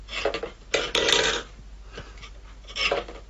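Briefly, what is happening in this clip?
A run of short scraping and clattering noises as a cat knocks a small metal object and a steel bowl about on a wooden floor.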